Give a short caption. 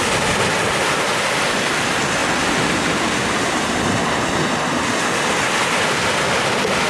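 Small waves breaking and washing up a sandy beach.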